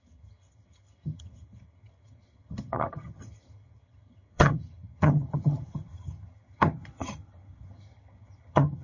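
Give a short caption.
Irregular chopping: a couple of dozen sharp blows of a blade striking wood, some in quick runs and some leaving a short ringing tone.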